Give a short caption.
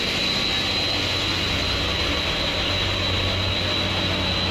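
Diesel engines of loaded Mitsubishi Fuso 220PS dump trucks running as they crawl up a muddy slope, one passing close by. The sound is a steady, continuous drone with a high whine over it.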